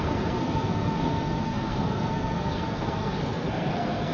Berlin Ostbahnhof, platform - Berlin Ostbahnhof, survey point, platform 6
sunday, 20.07.2008, 2:30pm
station ambience, microfon on a survey point right on the platform.